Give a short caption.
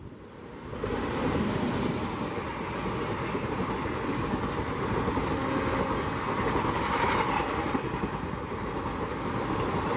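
Express train of ICF passenger coaches, hauled by a WAP-7 electric locomotive, passing at speed: a steady rushing rumble with wheels clacking over the rail joints.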